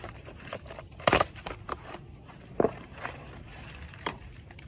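Cardboard box and foam and plastic wrapping being handled and pulled apart, crackling and rustling, with three sharper knocks of cardboard.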